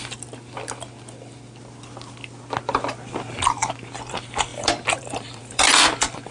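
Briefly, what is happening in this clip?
Close-miked chewing of boiled white whelk meat: wet mouth sounds and sharp smacks and clicks, scattered and uneven, over a steady low hum.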